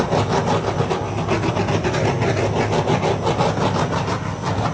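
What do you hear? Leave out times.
Handheld butane blowtorch.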